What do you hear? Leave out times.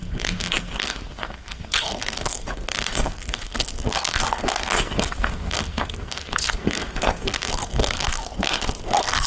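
A person chewing a mouthful of raw basmati rice close to a clip-on microphone: dense, continuous crunching of the hard grains.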